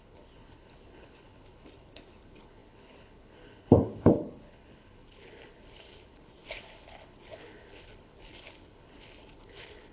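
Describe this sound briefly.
Hands kneading a minced-meat stuffing in a stainless steel bowl.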